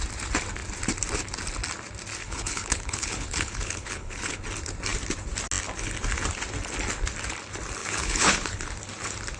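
Plastic packaging crinkling and rustling as a courier mailer bag is opened and plastic-wrapped clothing packs are pulled out and handled, with a louder rustle about eight seconds in.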